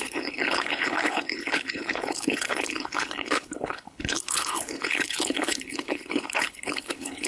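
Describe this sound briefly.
Close-miked chewing of forkfuls of pesto pasta: steady wet mouth sounds with many small sharp clicks and smacks.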